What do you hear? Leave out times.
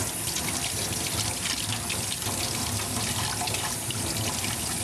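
Pork-belly and scallion skewers sizzling over charcoal on a small grill.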